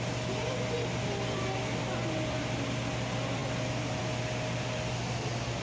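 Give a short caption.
Steady mechanical hum with a thin constant whine above it.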